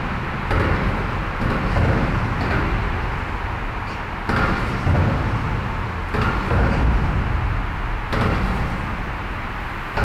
Bruxelles, Belgium - Vilvoorde viaduct
Sound of the Vilvoorde viaduct below the bridge.